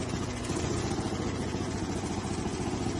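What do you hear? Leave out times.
Lanz Bulldog tractor's single-cylinder two-stroke hot-bulb engine firing up and running with a fast, even chugging beat.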